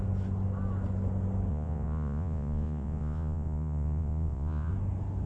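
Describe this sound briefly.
A steady low hum.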